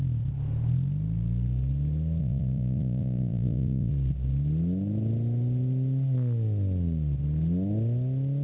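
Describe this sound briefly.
2008 Honda Civic Si four-cylinder engine heard through a Skunk2 70mm cat-back exhaust, running at a steady pitch.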